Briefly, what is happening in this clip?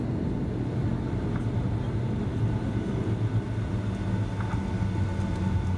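Boeing 757-200 heard from the passenger cabin during the landing rollout: a loud, steady low rumble of the engines and the wheels on the runway as the jet slows with its spoilers up.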